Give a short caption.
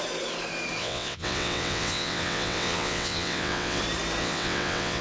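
Cordless drill spinning a paddle mixer through a bucket of thick, latex-like spray-on sound deadener. The motor's whine wavers up and down in pitch as the load changes.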